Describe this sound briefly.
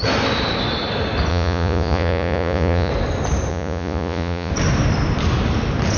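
Sports shoes squeaking again and again on a wooden gym floor, with thuds of a ball and running feet, echoing around a large hall.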